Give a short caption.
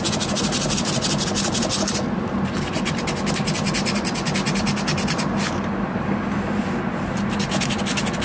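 Brass key blank in an impressioning handle being rubbed back and forth on fine sandpaper, buffing the blade of a key being impressioned. The rubbing comes in runs of quick strokes broken by short pauses.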